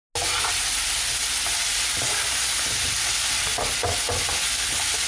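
Salt and pepper shrimp sizzling with a steady hiss in a nonstick frying pan while a spoon stirs them. The spoon clicks and scrapes against the pan a few times about four seconds in and again near the end. The sizzle starts suddenly a moment in.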